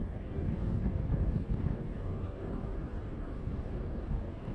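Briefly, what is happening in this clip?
BMW R1150R's boxer-twin motorcycle engine accelerating through the gears, its pitch rising and dropping back at each change.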